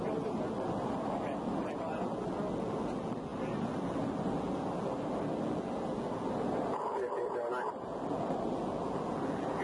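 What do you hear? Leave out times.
Steady rush of highway traffic passing close by, with wind noise on the microphone.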